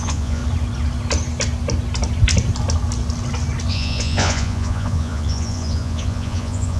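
Pileated woodpecker working a tree limb: irregular light taps and clicks, with a short high bird call about four seconds in, over a low steady rumble.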